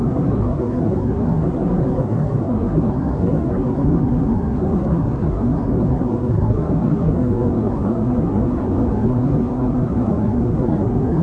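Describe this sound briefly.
Airliner cabin noise in flight, heard from inside the cabin: a steady, even rumble of engines and rushing air, with no change.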